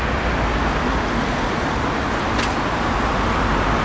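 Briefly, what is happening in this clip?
Steady street traffic noise, a low rumble of passing cars.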